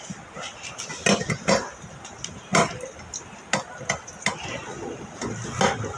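Scattered sharp knocks and clicks of a knife, orange halves and a stainless steel hand citrus juicer being handled on a plastic cutting board, about six in all, the loudest nearly three seconds in.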